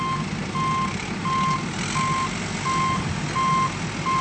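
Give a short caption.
A vehicle's reversing alarm beeps in a steady, evenly spaced series over a low engine rumble.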